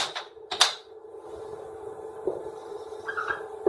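Two sharp plastic clicks of a dry-erase marker being picked up from the whiteboard tray and uncapped. Near the end comes the short squeak of the marker colouring on the whiteboard, over a steady low room hum.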